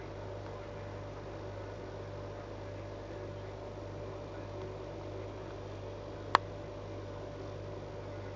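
Steady low electrical hum with a fainter higher tone over it, and one sharp click about six and a half seconds in.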